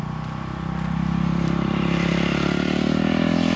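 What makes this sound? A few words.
dirt bike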